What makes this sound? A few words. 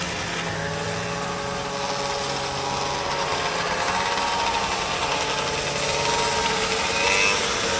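snowmobile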